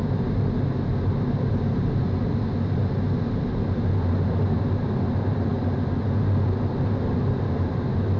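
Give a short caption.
Steady, loud rush of airflow around the LS4 glider's canopy and cockpit in flight, an even low-pitched noise that does not change.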